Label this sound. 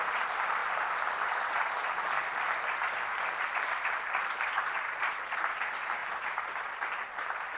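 audience applause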